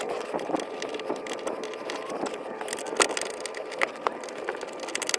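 Phillips screwdriver turning out the screws of a pickup's sun visor hinge and mount: scattered small clicks and scrapes of the metal bit and the plastic mount, over a faint steady hum.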